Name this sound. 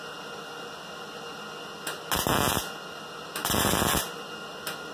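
welder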